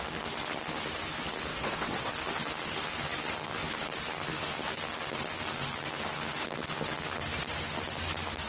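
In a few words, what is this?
rain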